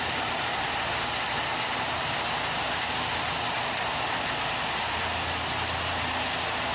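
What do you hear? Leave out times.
Heavy diesel mining machinery running steadily: a Caterpillar excavator working beside a trommel gold wash plant, heard as one constant, loud mechanical noise.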